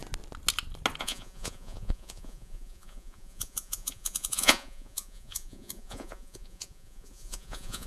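Correction tape dispenser run across a paper planner page: a string of sharp clicks and short scratchy strokes, with a quick rattle of clicks about four and a half seconds in. Near the end comes a louder rubbing as the tape is pressed down.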